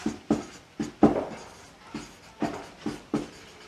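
Marker pen writing on a whiteboard: a string of about eight short, separate scratchy strokes.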